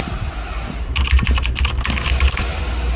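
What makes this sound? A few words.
outdoor ambience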